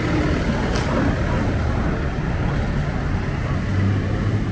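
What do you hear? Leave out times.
Street traffic: motor vehicle engines running, a steady low rumble with a shifting engine hum.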